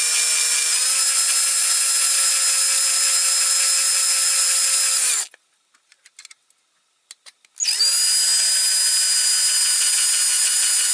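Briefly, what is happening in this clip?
Cordless drill drilling out the rivet posts on a diecast Dinky Toys model's base. It runs in two long bursts.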